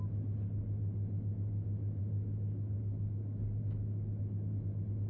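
Pickup truck driving, heard from inside the cab: a steady low engine and road drone with no change in pitch.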